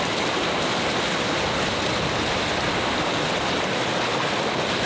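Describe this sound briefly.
Mountain stream rushing steadily over rocks.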